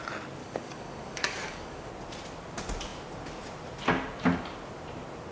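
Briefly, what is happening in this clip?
Wooden kitchen cabinet door being opened.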